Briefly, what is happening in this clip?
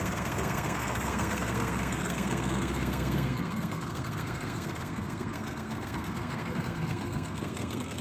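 Passenger motorboat's engine running steadily, with two momentary breaks in the sound.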